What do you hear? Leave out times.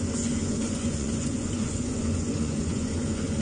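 Chicken pieces simmering and sizzling in a thin spiced sauce in a stainless steel pot.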